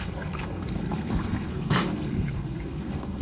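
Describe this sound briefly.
Water sloshing and lapping as a horse wades through a muddy dam, a low, steady churning with small splashes.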